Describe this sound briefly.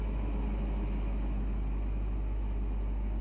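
Case IH Axial-Flow 7120 combine harvester's diesel engine running steadily.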